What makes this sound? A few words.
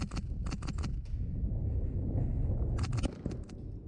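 airsoft gun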